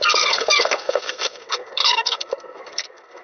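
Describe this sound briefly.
Bubble wrap and plastic wrapping crinkling and rustling as they are pulled off a polished metal intake pipe.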